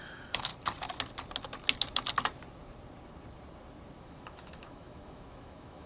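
Computer keyboard typing: a quick run of about a dozen keystrokes over two seconds, then a few more single clicks about four and a half seconds in.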